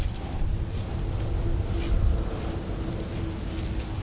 Recording of a very dry and windswept bush on the top of a sand dune in Liwa, Abu Dhabi, United Arab Emirates. I'm not sure if this is the precise location but it was close by.
2 September 2015, 20:08